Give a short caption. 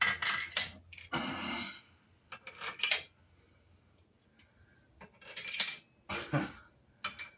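Steel head bolts clinking against each other and against the cylinder head as they are handled and dropped into the bolt holes.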